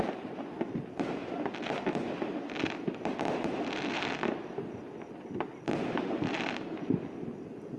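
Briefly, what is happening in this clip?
Fireworks going off all over a town.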